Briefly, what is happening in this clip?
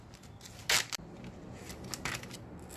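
Scattered light clicks and knocks of things being handled.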